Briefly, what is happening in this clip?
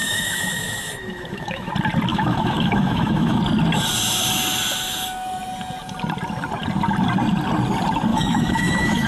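Scuba diver breathing through a regulator underwater.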